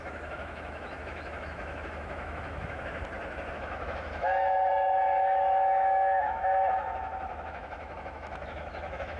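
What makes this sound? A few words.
steam locomotive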